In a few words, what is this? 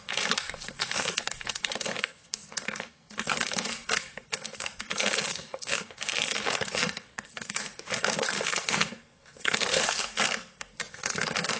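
plastic wrapper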